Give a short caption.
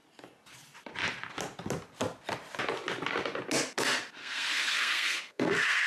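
Hands setting plastic toiletry bottles and packaged items into clear plastic storage bins: many irregular clicks and knocks of plastic on plastic, with stretches of crinkling packaging.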